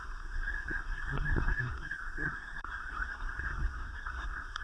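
A large flock of snow geese calling: many high, overlapping honks and yelps running together into a steady din. A couple of sharp knocks come through it, near the middle and near the end.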